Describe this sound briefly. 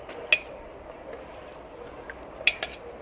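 Several sharp clinks of a ladle and a glass jar against an enamel bowl while fig jam is filled into the jar.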